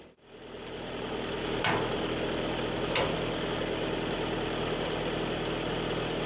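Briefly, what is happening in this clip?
Portable band sawmill's engine running steadily.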